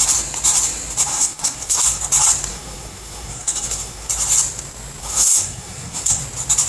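Sharpie fine-point felt-tip marker writing on a paper legal pad: a run of short, irregularly spaced strokes as numbers and letters are written, the loudest about five and a half seconds in.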